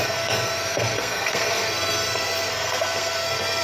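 Repaired Homage Axiom 2002 inverter/UPS switched on and running with a steady electrical hum, no longer tripping at power-on. A few light clicks come in the first second and a half.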